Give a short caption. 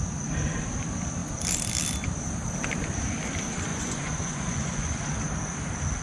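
Steady, high-pitched insect chorus.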